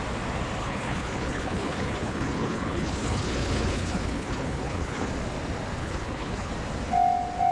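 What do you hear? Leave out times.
KiHa 187 series diesel railcar approaching: a steady rumble mixed with wind noise on the microphone.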